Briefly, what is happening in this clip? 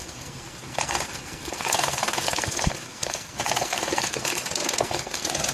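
Wire whisk beating a thick butter-and-cocoa chocolate frosting by hand in a bowl.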